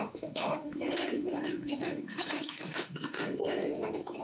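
Close-miked wet chewing of beef meatball and beef fat in spicy broth, with an irregular run of sharp mouth clicks and smacks.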